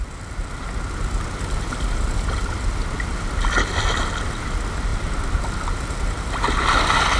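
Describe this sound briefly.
Shallow river water rushing. Repeated swells of splashing come from a hooked salmon thrashing at the surface as it is brought to the bank.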